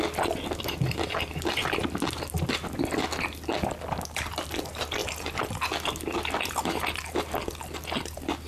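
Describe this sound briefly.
Close-miked eating: crunching and wet chewing of cheeseburger and hand-fed pieces of diced onion, with many sharp irregular crunches and mouth clicks throughout.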